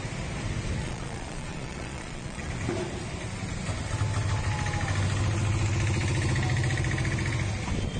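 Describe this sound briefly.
Storm wind buffeting the microphone in a continuous roar of noise.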